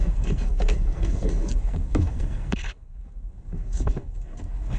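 Plastic car interior trim being worked loose by hand: irregular clicks, knocks and rustling over a low rumble. The sound drops away suddenly a little past halfway, then builds back up.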